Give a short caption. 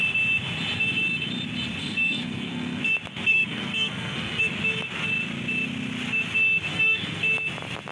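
Engines of many motorcycles riding together in a convoy, a steady low rumble, with short high horn toots repeated on and off.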